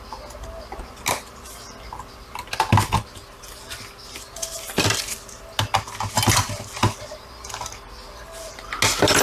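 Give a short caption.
Sparse small clicks and short scrapes from handling a small plastic power bank, its screws and tweezers on a silicone work mat.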